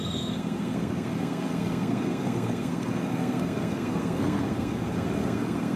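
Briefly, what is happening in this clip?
Electric commuter train standing at the platform with its equipment running: a steady low rumbling hum.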